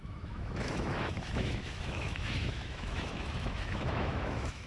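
Wind rushing over an action camera's microphone as a mountain bike descends fast, mixed with the tyres rolling and crunching over a gravel trail.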